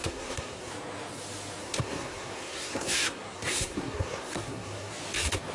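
Automated carton-taping machine on a packaging conveyor: steady machine noise with scattered clicks and knocks, and a few short hisses, one at the start, two close together about three seconds in and another near the end.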